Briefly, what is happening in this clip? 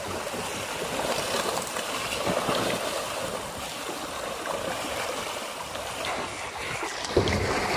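A big shoal of pangasius (striped catfish) thrashing at the pond surface in a feeding frenzy as they scramble for thrown feed pellets. The water churns continuously.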